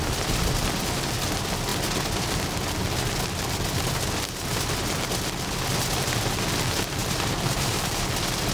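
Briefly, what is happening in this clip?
Rain and tyre noise from a 2023 Tesla Model Y driving on a wet highway: a steady hiss of rain and spray over a low road rumble.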